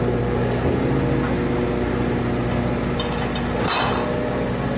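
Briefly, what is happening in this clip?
Rotary-plate garbage truck running its packer.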